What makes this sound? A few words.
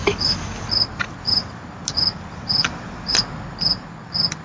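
cricket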